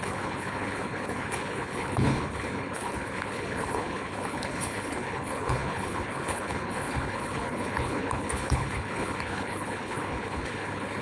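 Soft paratha dough being kneaded and pressed by oiled hands in a bowl: quiet squishing and handling noises, with one loud thump about one and a half seconds in and a few lighter knocks later.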